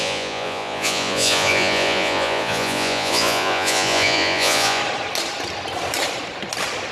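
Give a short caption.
Badminton rally.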